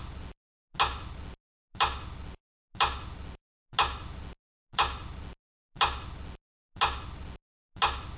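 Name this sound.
clock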